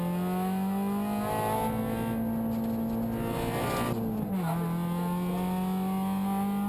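Honda Civic VTi rally car's four-cylinder engine running hard under acceleration, heard from inside the cabin. The revs climb, dip briefly about a second in, fall more sharply around three and a half seconds in, then climb again.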